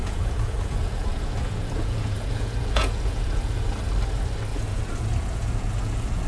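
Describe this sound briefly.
Orecchiette and broccoli rabe sizzling steadily in a skillet with a little starchy pasta water, with a couple of light clicks.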